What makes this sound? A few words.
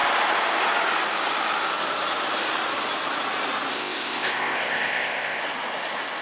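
tram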